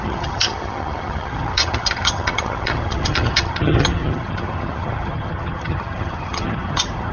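Scattered metallic clicks and clinks of a spark plug socket and extension being worked off a spark plug in a car's engine bay, with one heavier dull knock about halfway through.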